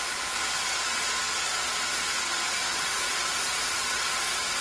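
Mazak CNC lathe running a live-tool end mill that circle-mills the inside of a steel tube, continuing the cut at the next depth: a steady machine hum and hiss with faint high whining tones.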